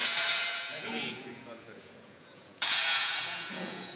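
Two sharp air-gun shots, about two and a half seconds apart, each fading over about a second with a faint metallic ring.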